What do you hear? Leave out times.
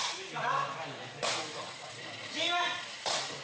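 A sepak takraw ball being kicked back and forth in a rally: about seven sharp cracks spread unevenly through the time, with people's voices calling out between them.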